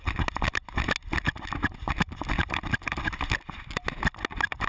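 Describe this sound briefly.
GoPro HD HERO2 camera rattling and knocking in its back mount, which is held by a loose screw, as the dog carrying it runs: a dense stream of rapid clattering.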